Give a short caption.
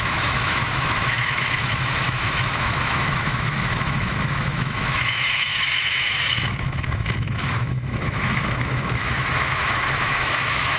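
Loud, steady wind rush over a helmet-mounted camera in skydiving freefall.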